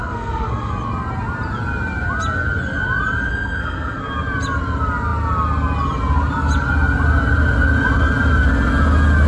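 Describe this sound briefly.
Police car sirens from a passing convoy of cruisers, many wailing at once in overlapping rising-and-falling sweeps.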